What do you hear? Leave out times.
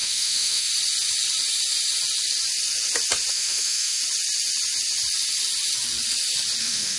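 KATO N-gauge KiHa 82 series model train running on its track: a steady high hiss of wheels and motor.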